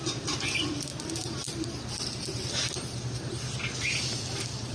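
A cast net full of catch being handled on grass: an irregular patter of light, sharp taps and rustles, with a couple of short chirps about four seconds in.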